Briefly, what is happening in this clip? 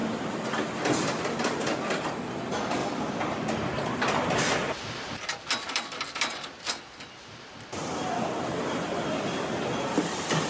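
Car assembly line noise: a steady din of machinery.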